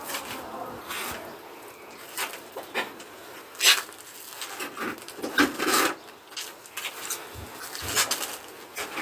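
Irregular scraping, rubbing and knocking of hand work at a concrete block wall, with a sharp knock about three and a half seconds in and louder bursts of scraping around six and eight seconds.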